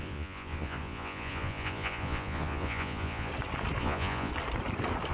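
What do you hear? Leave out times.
Wind rushing over the microphone and bicycle tyres crunching over a gravel road while riding, with scattered sharp ticks of small stones.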